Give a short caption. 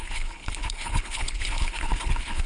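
Mountain bike rolling over a dirt and gravel road: a steady low tyre rumble with frequent rattles and knocks of the bike over bumps.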